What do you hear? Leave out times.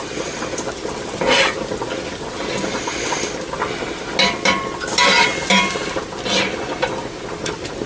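Hot bacon grease sizzling steadily in a cast iron skillet, with a slotted metal spatula scraping the pan and clinking against a ceramic bowl at irregular moments as diced bacon is lifted out.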